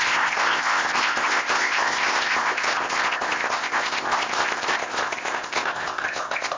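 An audience applauding: dense, steady clapping that stops abruptly near the end.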